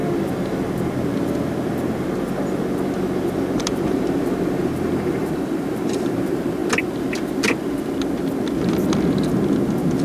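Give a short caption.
Car engine and road noise heard from inside the cabin while driving, growing steadily louder as the car gathers speed on the ramp.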